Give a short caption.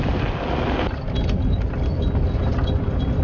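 Strong wind buffeting the microphone: a loud, continuous rumbling roar that flutters rapidly.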